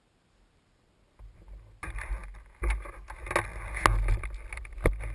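A helmet-mounted camera being handled as the rider takes the helmet off. About one and a half seconds in come rubbing and scraping on the microphone with a low rumble, broken by several sharp knocks.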